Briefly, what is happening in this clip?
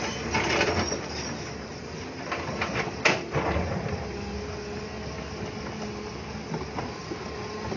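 JCB crawler excavator's diesel engine running steadily while its bucket digs into soil and rock.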